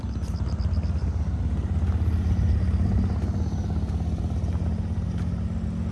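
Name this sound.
engine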